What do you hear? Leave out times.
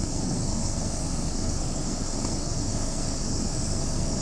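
Steady outdoor background noise: a low, constant rumble of the kind made by distant traffic or wind, under an unbroken high hiss. No bird calls stand out.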